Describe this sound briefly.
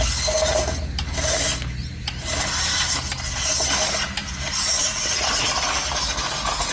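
Toy RC monster truck's small electric motor and gears whirring in short throttle bursts that start and stop many times, as it drives through wet mud.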